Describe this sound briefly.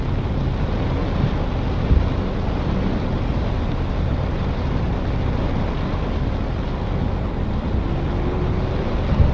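Car driving through heavy rain: a steady hiss of rain and wet-road tyre noise, with a few dull thumps.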